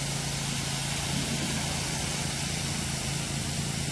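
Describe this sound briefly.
Garden hose spray nozzle jetting a steady stream of water onto a rubber-granule bunker liner: an even, unbroken hiss of spray. A steady low engine hum runs underneath.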